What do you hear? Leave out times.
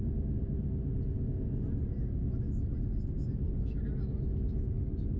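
Inside the cab of a Volkswagen Saveiro pickup cruising on a highway: steady engine and road drone, with a humming tone that wavers slowly in pitch.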